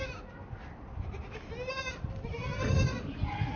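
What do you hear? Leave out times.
Young Sojat goats bleating, several wavering calls one after another, the last one longer and overlapping with another.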